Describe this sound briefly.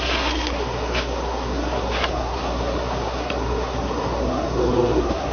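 Outdoor ambience with a steady low hum and scattered light ticks.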